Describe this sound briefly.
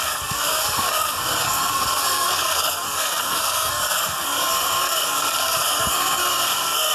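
Cordless drill working.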